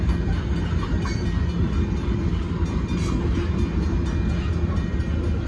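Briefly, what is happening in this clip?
Sand-loaded freight gondola cars rolling past at close range: a steady, loud rumble of steel wheels on the rails, broken by a few irregular clicks.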